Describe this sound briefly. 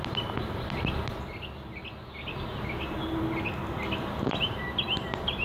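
Birds chirping in quick repeated calls in the background, with scattered sharp clicks and knocks from handling the AK pistol and camera close to the microphone.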